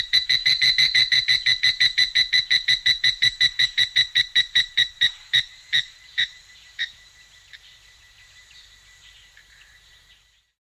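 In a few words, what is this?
animal call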